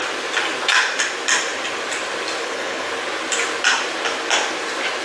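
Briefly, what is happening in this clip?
Close-miked eating sounds: a person chewing food, with about a dozen short, sharp mouth smacks and clicks at irregular intervals.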